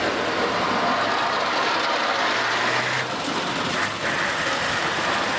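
Snowplough truck driving past close by, its heavy engine running with a steady low hum while the front plough blade pushes snow along the road with a continuous scraping rush.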